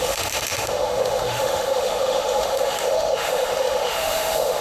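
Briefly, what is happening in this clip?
Huina RC excavator's small electric gear motors whining steadily as the boom, arm and bucket move, with a few short clatters now and then.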